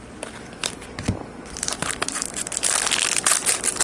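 Foil trading-card pack wrapper crinkling as it is handled and opened, starting about one and a half seconds in and growing louder. Before that there are a few light clicks of cards being handled.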